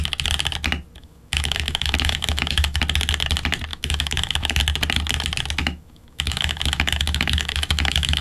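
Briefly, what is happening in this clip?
Mechanical keyboard with spray-lubed Gateron Red linear switches in an acrylic GamaKay K66 case, typed on over a deskmat.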